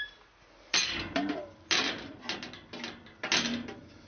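Metal bars of a dog enclosure's gate clanking and rattling as the gate is handled. There are three sharp knocks, each followed by a quick run of smaller clicks, and a brief high squeak at the very start.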